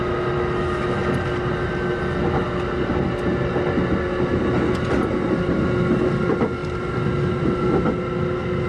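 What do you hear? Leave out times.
Kintetsu 1201 series electric train running, heard from on board: a low rumble with scattered clicks from the wheels on the track, and motor whine falling slowly in pitch as the train slows for the next station.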